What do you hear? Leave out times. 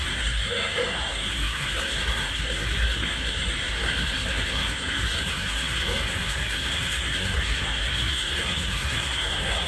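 Wax crayon scribbling rapidly back and forth over paper: a faint, steady scratching.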